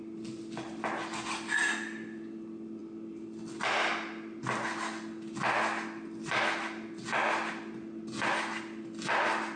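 Kitchen knife chopping through fresh pineapple onto a wooden cutting board: a couple of lighter cuts, then seven sharp chops a little under a second apart from about three and a half seconds in.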